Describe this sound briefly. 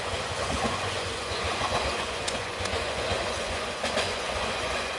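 A 113 series electric multiple unit pulling away, its traction motors whining and rising in pitch as it gathers speed. Its wheels click and clatter over the rail joints, the sound fading as the train draws off.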